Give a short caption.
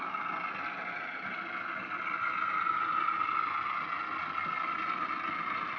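Class 08 diesel shunter engine sound from a Bachmann 08 model's DCC sound decoder, played through its small speaker as the loco runs with its wagons.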